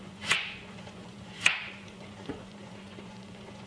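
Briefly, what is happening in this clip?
Scattered sharp knocks and taps of food preparation: red onion pieces, hands and a knife against a metal roasting tray and a wooden chopping board, about ten in all, with a steady low hum underneath.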